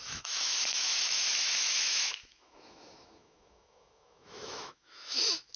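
A long draw on an e-cigarette vape mod: a steady hiss of air pulled through the atomizer for about two seconds, with a brief thin whistle about half a second in. Near the end comes a softer, breathy puff as the vapour is blown out.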